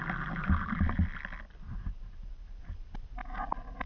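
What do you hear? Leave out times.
Muffled sloshing and gurgling of water around an action camera submerged under pond ice.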